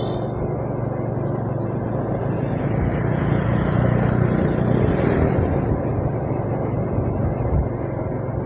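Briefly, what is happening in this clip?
A motor vehicle running steadily on the road: a low engine hum under road and wind noise.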